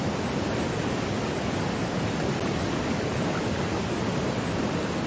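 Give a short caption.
Waterfall: water pouring and splashing in a low, steady, unbroken rush.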